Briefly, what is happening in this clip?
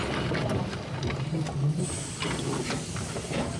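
The 1924 Wee Georgie Wood steam locomotive running past at low speed: rhythmic exhaust chuffs over a steady hiss of steam, with the wheels clicking over the rail joints.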